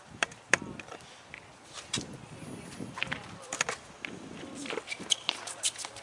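Sneaker footsteps and scuffs on a concrete court, with scattered sharp knocks through the play, the loudest just under a second in.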